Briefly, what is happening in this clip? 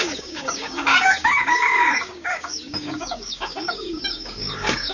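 Chickens clucking and calling again and again around the yard, over crisp rustling and crackling of fresh banana leaves being handled and pressed into a woven bamboo basket.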